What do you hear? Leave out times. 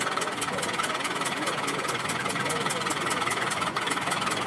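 Engine of a vintage WD large motor plough running at work.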